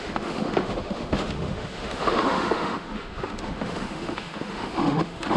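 Wind buffeting the microphone as a mountain bike rolls down a rocky trail, with the tyres crunching over loose stones and the bike clattering in short knocks.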